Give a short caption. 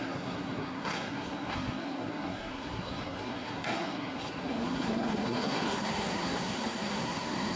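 A heavy machinery engine running steadily, mixed with the clatter of bricks and debris being moved.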